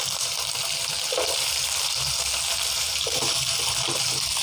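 Diced onion frying in hot oil with mustard seeds and cumin in a non-stick pan: a steady sizzling hiss with small faint ticks.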